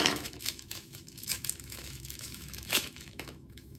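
Clear plastic wrapping crinkling and rustling as it is handled and pulled open, with scattered sharper crackles, the loudest about three seconds in.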